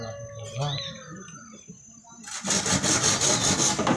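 Hand saw cutting through bamboo in quick, even strokes, starting loud about two and a half seconds in.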